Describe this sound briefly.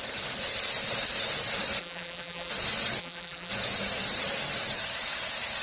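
Belt grinder running with a steady high whine while G10 knife scales are pressed against the belt at the contact wheel.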